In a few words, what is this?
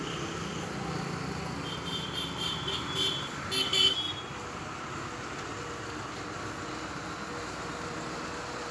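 diesel generator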